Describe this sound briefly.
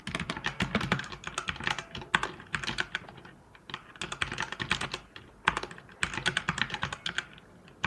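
Typing on a compact computer keyboard.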